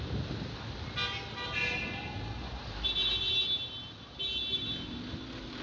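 Street traffic running, with vehicle horns honking: one horn about a second in, then two shorter, higher blasts a little later.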